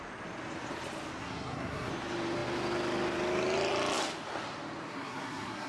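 A car engine passing close by, loudest about three and a half seconds in, over a steady rush of road noise.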